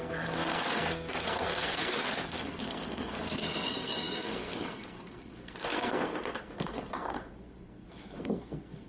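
Plastic cereal bag crinkling and rustling, then puffed cereal pouring into a bowl with a rapid dry rattle, followed by a few quieter rustles and knocks.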